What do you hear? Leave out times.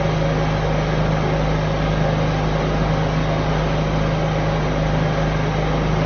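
A steady low mechanical hum with a hiss over it, unchanging throughout.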